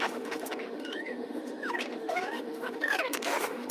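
Snow shovelling played back at five times speed: a quick run of shovel scrapes and chops in packed snow, with high squeaky chirps over a steady low hum.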